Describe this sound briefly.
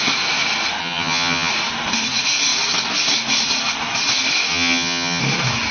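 Wood lathe spinning a chair-leg blank while a hand-held chisel cuts it: a loud, continuous rasping scrape of the steel edge on the turning wood, broken by a few brief pauses as the tool lifts off.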